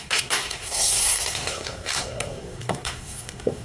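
Hands handling and sliding a crocheted cotton cord across a tabletop: a run of light clicks and taps, with a brief soft rustling drag about a second in.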